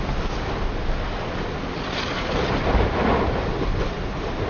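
Erupting Fagradalsfjall volcano and strong wind on the microphone: a steady rushing noise with a deep rumble underneath.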